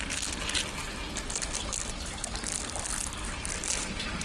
Povoa Das Leiras, Portugal, walk - PovoaDasLeirasWalk
walk through the village with binaural microphones, from time to time manipulating objects. recorded together with Ginte Zulyte. Elke wearing in ear microphones, Ginte listening through headphones.